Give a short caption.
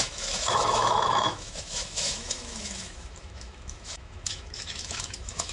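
Food being unpacked at a kitchen counter.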